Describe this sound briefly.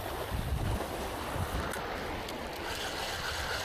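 Wind buffeting the microphone over sea water washing on the rocks.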